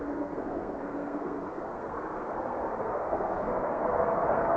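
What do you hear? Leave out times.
Boeing 777-200's twin jet engines at high power as the airliner rolls along the runway: a roar that grows steadily louder, with a faint held whine in it.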